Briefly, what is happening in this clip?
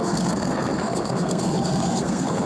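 Robinson R44 Raven II helicopter, with its six-cylinder Lycoming IO-540 piston engine, running on the ground with the main and tail rotors turning, ahead of lift-off.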